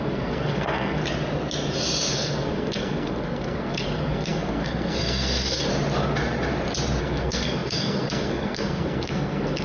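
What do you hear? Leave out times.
Close-miked eating of fried fish by hand: mouth clicks, lip smacks and chewing in many short sharp ticks, with a few short breathy hisses.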